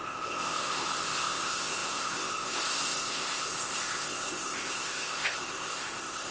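Steady sizzling hiss from hot cast iron waffle-iron plates on a camp stove as pancake-style batter is poured onto one of them.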